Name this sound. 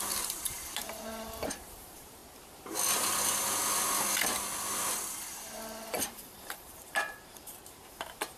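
log splitter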